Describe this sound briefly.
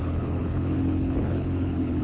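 A vehicle engine running close by under varying throttle.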